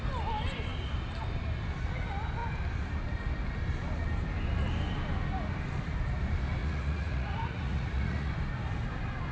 Sitting in the park, Fireworks sound, Footsteps, Traffic Sound
Please turn up the volume a little. Binaural recordings, Sony PCM D100+ Soundman OKM II
Taipei City, Taiwan, 12 April, 21:30